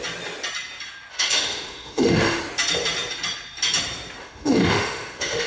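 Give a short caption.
Cable machine during cable chest flies: cables running over the pulleys and the weight stacks moving with each rep.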